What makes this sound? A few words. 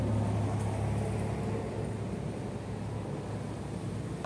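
vehicle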